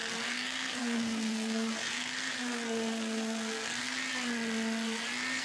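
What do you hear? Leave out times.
Electric concrete poker vibrator running while it compacts freshly poured concrete in ring beam formwork, its motor hum wavering up and down in pitch as the poker is worked.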